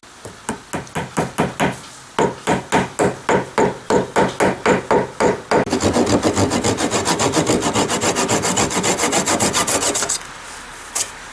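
A metal hammer drives a small glued maple wedge into a gap in a maple table foot: a run of sharp blows at about four a second, with a brief pause about one and a half seconds in. From about five and a half seconds in, a thin handsaw cuts the wedge flush with fast, even strokes that stop about ten seconds in, followed by a few scattered knocks.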